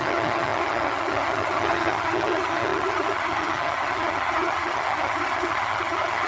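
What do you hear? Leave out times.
Heavy tow truck's diesel engine running steadily, powering the recovery winch while its controls are worked.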